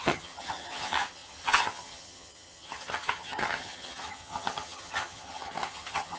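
Pages of a leatherbound book being turned by hand: a string of short, soft paper swishes and rustles coming irregularly, about one every second or less.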